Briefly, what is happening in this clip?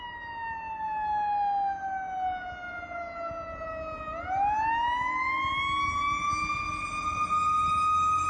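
Fire truck's mechanical siren winding up and coasting down: each time the wail rises quickly.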